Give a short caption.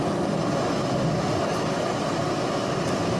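Steady road noise inside a car cruising on a highway: a continuous rushing hum of tyres, engine and wind heard from the cabin.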